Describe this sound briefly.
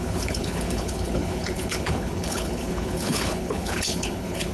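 People eating seafood with their hands: faint chewing and wet squishing.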